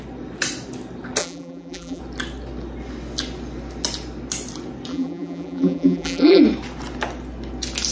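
Close-up eating sounds: crab-leg shells cracking and snapping, with mouth sounds, heard as an irregular scatter of sharp clicks. About six and a half seconds in comes a short wordless vocal sound from the eater, the loudest moment.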